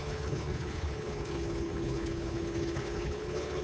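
Steady hum of a car idling, heard from inside the cabin, with a few low, even tones over a low rumble.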